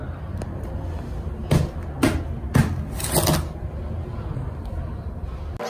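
Three sharp knocks about half a second apart, then a short papery rustle, from stacks of paper charts being handled on a desk, over a low steady hum.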